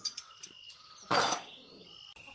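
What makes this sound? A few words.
metal tools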